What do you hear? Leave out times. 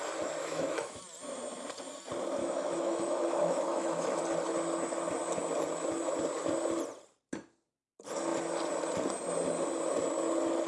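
1200 W handheld immersion blender running in a pot of thick vegetable soup, puréeing in cottage cheese. The motor hums steadily with a high whine over a churning of the soup.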